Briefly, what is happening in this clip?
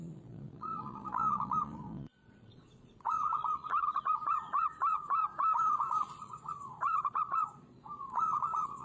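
Zebra dove cooing: short, rapid, trilled phrases repeated again and again.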